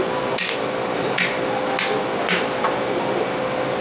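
Five sharp clacks of a cutting tool striking the board during tuna butchering, the second a quick double, over a steady hum.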